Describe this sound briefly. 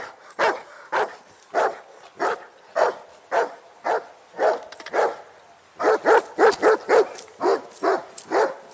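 A dog barking over and over.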